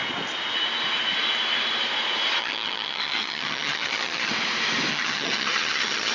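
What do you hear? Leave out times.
Delta Boeing 757-300 jet airliner on final approach, passing low, its twin turbofan engines running with a steady high whine over a wide rushing noise.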